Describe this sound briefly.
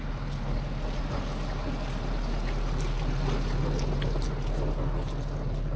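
A vehicle engine running steadily with a low hum, under the light crunch and snap of footsteps on leaf litter and twigs.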